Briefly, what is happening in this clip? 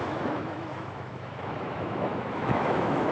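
Small waves breaking and washing up a pebble shore.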